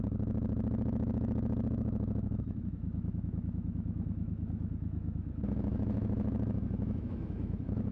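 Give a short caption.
Triumph Scrambler 1200 XC's parallel-twin engine running at low road speed, mostly on a steady light throttle.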